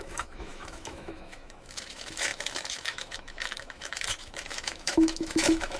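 The foil wrapper of a Topps Chrome trading-card pack being torn open and crinkled in the hands. Light handling turns into a dense, crackly rustle about one and a half seconds in that lasts until just before the end.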